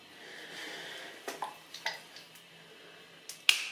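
Handling of a plastic shampoo bottle over a sink: a soft hiss, a few light clicks, then one sharp snap near the end.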